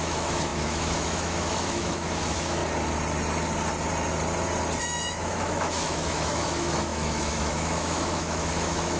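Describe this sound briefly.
Plasser & Theurer Unimat 08-275 track tamping machine at work, its engine and hydraulics running steadily.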